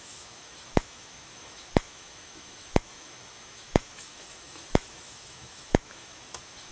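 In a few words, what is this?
alarm strobe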